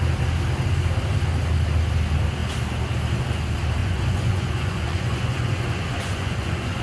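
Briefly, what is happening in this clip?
Pickup truck engine idling steadily.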